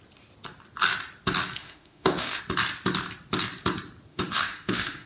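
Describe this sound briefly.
Stampin' Up! Snail adhesive tape runner laying short strips of adhesive onto the back of a piece of cardstock.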